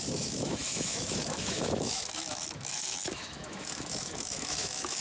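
Fishing reel cranked and clicking as an angler fights a fish on a bent rod, with muffled voices and boat noise behind it.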